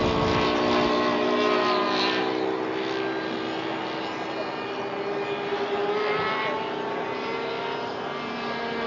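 HSD Super Viper 105 mm electric ducted fan RC jet flying, its fan giving a steady whine that shifts slightly in pitch as it passes. The sound fades a little in the middle and swells again near the end.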